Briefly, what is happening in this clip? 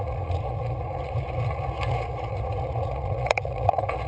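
Steady rumbling ride noise of a road bike climbing a rough, gravelly mountain road.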